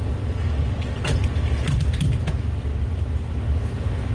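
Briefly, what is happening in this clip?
A large black sea bream in a landing net being set down on a plastic cutting board.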